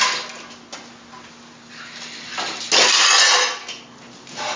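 A sudden crack about two and a half seconds in as the glued wood-block joint gives way under load, followed by the chain and barbell weight plates clattering down for most of a second. Before that, quieter rubbing and clinking of the rope and chain under tension.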